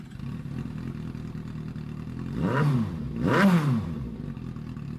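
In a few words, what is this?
motorcycle engine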